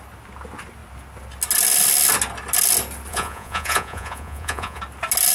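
Hand ratchet wrench clicking in three quick bursts, the first about one and a half seconds in and the longest, a short one a second later and another near the end, as bolts are worked loose on the engine.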